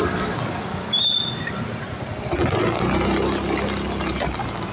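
Street traffic noise heard while riding, with a short high squeak about a second in and a swell of passing-vehicle noise around the middle.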